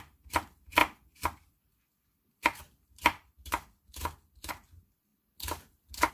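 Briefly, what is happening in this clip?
Kitchen knife slicing a red chili pepper on a wooden cutting board.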